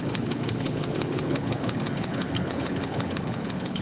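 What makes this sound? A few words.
typewriter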